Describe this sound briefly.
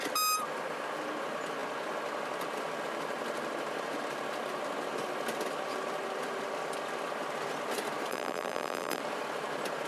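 Steady drone of a locomotive heard from inside its cab.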